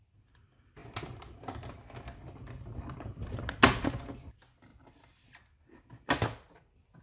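A hand-cranked Stampin' Cut & Emboss die-cutting machine pulling its acrylic plates through the rollers, a rough continuous rumble for about three seconds. A sharp clack comes near the end of the pass, and a second hard knock of plastic comes a couple of seconds later.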